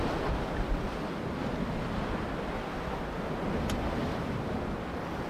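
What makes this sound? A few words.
waves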